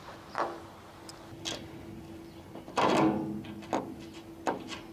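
Light knocks and taps from the metal cockpit-enclosure frame being handled, about seven scattered over a few seconds, the loudest about three seconds in. A faint steady hum runs underneath.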